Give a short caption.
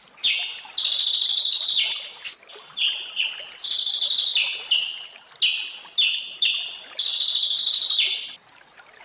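Small songbird singing loud and close: a string of sharp, high chirps.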